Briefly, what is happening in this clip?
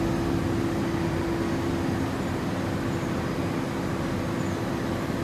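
Steady machine hum of a full-automatic horizontal hay baler and its feed conveyor running.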